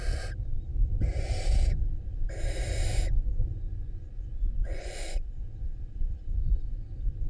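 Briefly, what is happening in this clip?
Barn owls hissing in the nest box.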